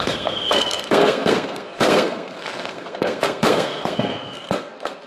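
Fireworks bursting: a string of sharp bangs with crackling tails, the loudest about a second and one and a half seconds in. A faint high whistle slides slightly down twice, and the bangs thin out and fade away near the end.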